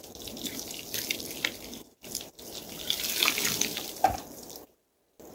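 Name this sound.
water pouring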